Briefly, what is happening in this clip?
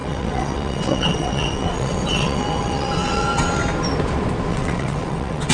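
Running sound inside a JR Kyushu 811 series electric train car at low speed, a steady rumble with thin squeals from the wheels and brakes, as the train comes in to its stop.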